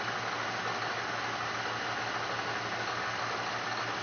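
1947 J-head Bridgeport milling machine running with an end mill cutting into 3-inch metal round stock: a steady hum under constant cutting noise. The end mill is one the machinist calls the dullest he could find.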